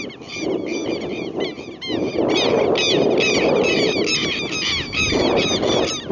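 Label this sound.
birds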